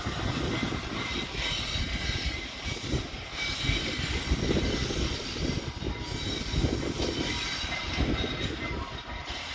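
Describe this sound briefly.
VIA Rail passenger train's diesel locomotive running as the train moves off round a curve. It is a low, uneven engine rumble that swells and fades.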